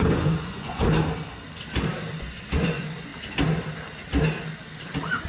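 1930 Baldwin steam locomotive standing with a slow, regular beat a little over once a second over a low steady hum.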